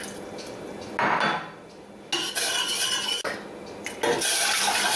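A metal spoon stirring and clinking in a small stainless steel saucepan while beef stock is poured in from a glass measuring cup. There is a sharp knock about half a second in, then two longer spells of pouring and stirring, the second starting a little after the middle.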